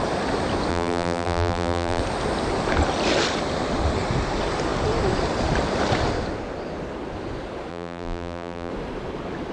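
Steady rush of flowing river water with wind on the microphone. Two brief louder surges come around three and six seconds in, after which it is quieter.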